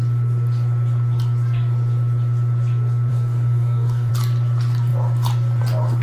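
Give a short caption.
A loud, steady low hum, with quiet chewing and mouth sounds of a man eating kinilaw and rice by hand.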